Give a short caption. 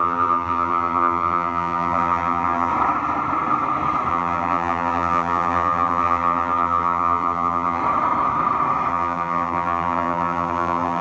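Burner of a home-built drum furnace firing steadily: a loud, even rush of flame and forced air with a constant high hum, while the furnace melts bronze and brass in the crucible.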